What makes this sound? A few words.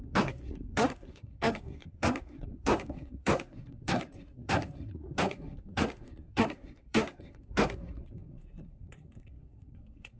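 handgun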